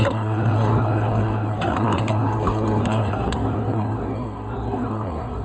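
Steady low hum from an air-conditioner outdoor unit, with a few faint clicks about two to three and a half seconds in. A cat's meow ends right at the start.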